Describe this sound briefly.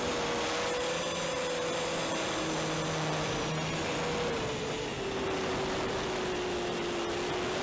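An FPV quadcopter's LHI DX2205 2300KV brushless motors and Racekraft 5051 propellers buzz loudly through the onboard camera's microphone.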